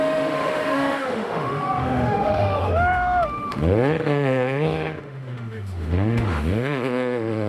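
Peugeot 208 rally car's engine running at steady high revs with the car stuck in a snow bank, while spectators push it free. From about halfway in, the revs rise and fall again and again as the driver tries to drive out. Voices are heard among the engine noise.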